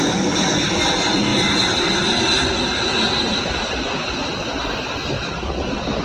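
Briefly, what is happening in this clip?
Boeing C-17 Globemaster III's four turbofan engines at take-off climb power as the jet passes overhead and climbs away.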